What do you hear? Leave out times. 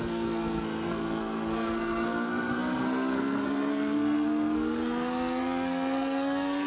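Triumph Daytona 675's three-cylinder engine at full racing effort, recorded on the bike itself. The revs rise and fall through the corners.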